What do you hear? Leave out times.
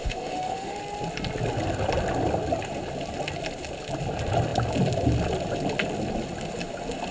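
Underwater sound.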